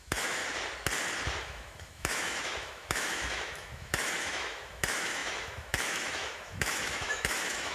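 Springfield XD(M) 5.25 9mm pistol firing a string of about ten shots, spaced roughly a second apart. Each sharp crack trails off in a fading echo.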